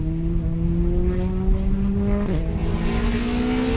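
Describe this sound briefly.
Rally car engines at full throttle, pitch climbing hard and dropping sharply at quick upshifts. Cars rev up through the gears and sweep past one after another, over a constant low rumble of wind on the microphone.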